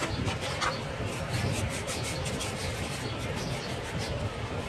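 Two sharp clacks in the first second, then a dry paintbrush's bristles rubbing in quick short strokes.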